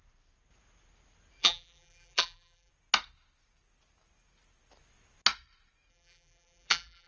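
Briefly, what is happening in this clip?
Sledgehammer striking a steel splitting wedge driven into a hickory log.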